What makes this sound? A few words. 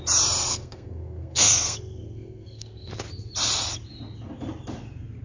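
owl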